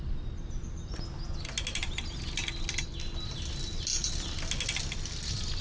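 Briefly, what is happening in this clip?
Outdoor ambience: birds chirping over a steady noisy bed, with short mechanical clicks and rattles.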